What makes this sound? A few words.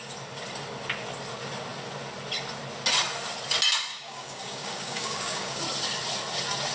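dishwashing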